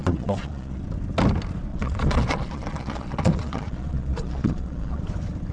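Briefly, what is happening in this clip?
Small outboard motor running slowly with a steady low hum, under a string of sharp knocks and clatters as a crab dip net and crabs strike the aluminium boat while crabs are netted off a trotline.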